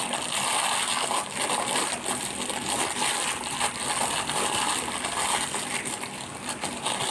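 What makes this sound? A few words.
plastic wrapper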